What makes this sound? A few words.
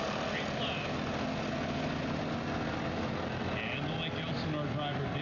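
race cars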